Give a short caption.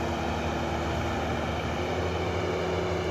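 Remote-control toy excavator at work: a steady motor drone with a low hum, and gear whines that waver up and down as the arm moves.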